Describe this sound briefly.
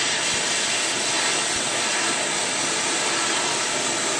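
Abrasive blast cabinet in use: the blast gun sprays media against a rusty steel bracket, hissing in four louder stretches.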